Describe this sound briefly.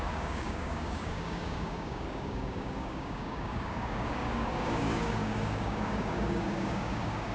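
Road traffic passing on a wet road: tyre hiss and engine hum that swell as vehicles go by.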